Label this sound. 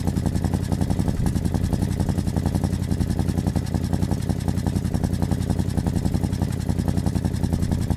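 car engine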